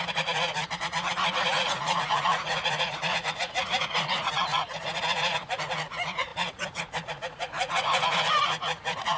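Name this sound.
duck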